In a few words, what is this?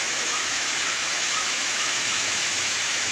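hiss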